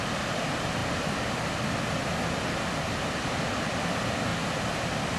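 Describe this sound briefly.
Upper Falls of the Genesee River rushing, a steady, even roar of falling water that does not change.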